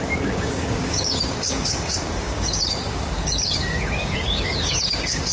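Small birds chirping in short, scattered calls over faint outdoor background noise.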